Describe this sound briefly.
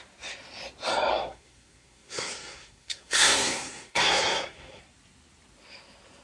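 A man breathing out hard in separate, forceful breaths, about eight of them spread out with quiet between, the strain of flexing his muscles.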